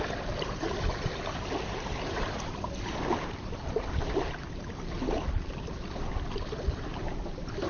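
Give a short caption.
Small waves lapping and splashing against a rocky lakeshore in a steady, irregular wash.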